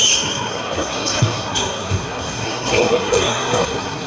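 Table tennis ball clicking irregularly off bats and table, with one sharp knock loudest about one and a half seconds in and a brief high squeak near the start.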